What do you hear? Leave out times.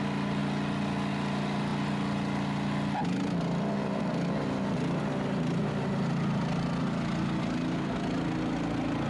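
Honda HSS1332ATD two-stage track snowblower running steadily, its single-cylinder GX390 engine under load while the auger and impeller clear and throw wet snow.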